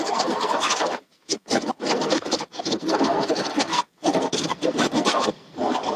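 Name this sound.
hand tool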